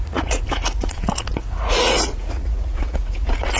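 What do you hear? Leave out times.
Close-miked slurping of stir-fried noodles with chopsticks, with wet chewing.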